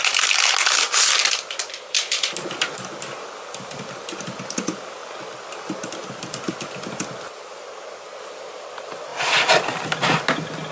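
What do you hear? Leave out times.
Thin plastic wrap on a new keyboard crinkling and tearing as it is unwrapped.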